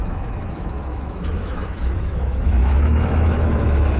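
Street traffic: a motor vehicle's engine rumble and tyre noise, growing louder about two-thirds of the way in as it draws near.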